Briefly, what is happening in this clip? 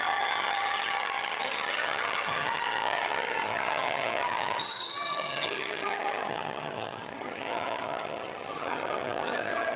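A basketball bouncing on a hardwood gym floor amid voices and shouts from players and spectators, echoing in a large gymnasium.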